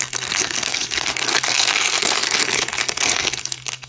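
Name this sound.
packaging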